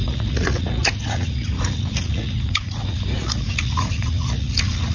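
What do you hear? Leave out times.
A person chewing and crunching food close to the microphone, with frequent sharp mouth clicks and smacks, while eating tamarind with raw rice-field crab. A steady low hum runs underneath.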